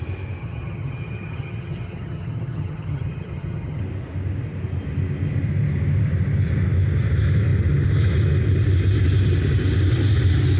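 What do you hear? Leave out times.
Double-stack container cars of a freight train rolling past: a steady rumble of steel wheels on the rails.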